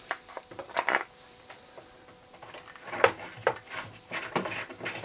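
Light scattered clicks and knocks from a wooden spoked tea cart wheel being turned and rocked by hand on its freshly waxed axle, testing how much play is left.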